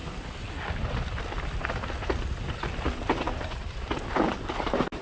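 Mountain bike riding down rocky dirt singletrack: tyres rolling over dirt and stones with frequent knocks and rattles from the bike, over a low rumble of wind on the microphone. The sound cuts out for an instant near the end.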